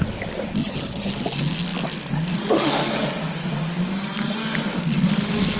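Spinning reel being cranked to bring in a hooked coho salmon, its gears making a whir that wavers up and down in pitch.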